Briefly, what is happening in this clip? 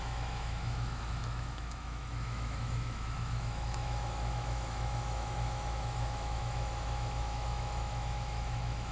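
2004 Goodman 10 SEER 3.5-ton heat pump outdoor unit running in cooling mode.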